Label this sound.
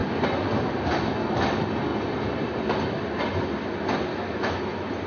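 train wheels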